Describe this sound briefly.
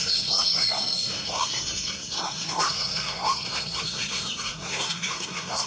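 Black-crowned night herons at their nests giving harsh croaking calls, many short calls overlapping throughout, with scattered clicks among them.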